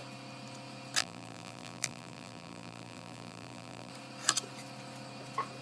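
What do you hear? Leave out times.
A workshop machine hums steadily, with scattered sharp knocks and taps.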